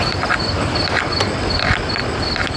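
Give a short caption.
Irregular footsteps and sharp clicks on grass, over crickets chirping steadily in a high pulsing trill.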